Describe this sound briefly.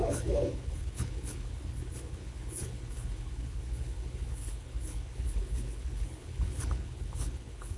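Colored pencil scratching faintly on sketchbook paper in quick, loose strokes, with scattered light ticks, over a low steady hum.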